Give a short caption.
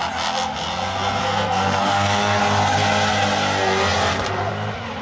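Two drift cars sliding sideways in tandem, engines revving hard with the pitch rising and falling as the throttle is worked, over the hiss and squeal of spinning tyres.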